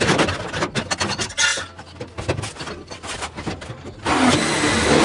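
Rubbing and scraping with scattered clicks and knocks, then a louder stretch of dense rubbing about three and a half seconds in that stops abruptly near the end.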